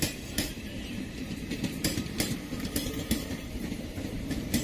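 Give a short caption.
Indian Railways express passenger coaches rolling past close by, their wheels clacking over rail joints in quick pairs and clusters over a steady low rumble.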